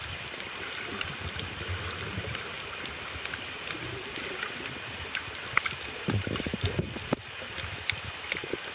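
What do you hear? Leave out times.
Underwater sound picked up by a snorkeler's submerged camera.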